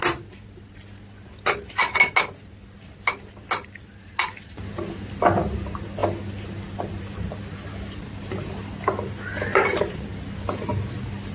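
A metal tablespoon clinking sharply against the glass tumblers and the saucepan while chilled custard is spooned out, about nine quick clinks in the first four and a half seconds. Then soft, dull taps as grapes are dropped into the glasses, over a low steady hum.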